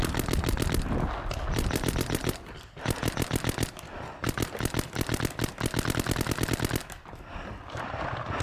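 Planet Eclipse EMF100 mag-fed paintball marker firing fast strings of shots, about ten a second, as covering fire. Four long strings come in quick succession, then only a few scattered shots near the end.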